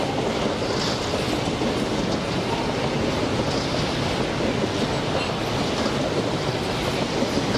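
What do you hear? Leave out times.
Freight train of covered hopper wagons rolling past: a steady rumble and rattle of steel wheels on the rails, with faint high wheel squeals now and then on the curve.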